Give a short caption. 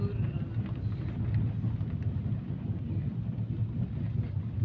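Steady low rumble of a moving vehicle heard from inside the cabin, running at an even level with no clear changes.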